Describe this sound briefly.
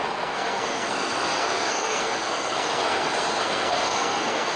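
Elevated subway train running along the el tracks. The steel wheels give a high, thin squeal on the rails over a steady rumble.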